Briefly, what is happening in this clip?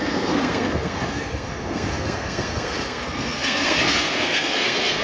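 Airbus A380 on final approach passing low overhead.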